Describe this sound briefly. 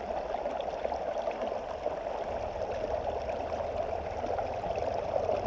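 Shallow river running over rocks: a steady, even rush of water, with a couple of sharp clicks along the way.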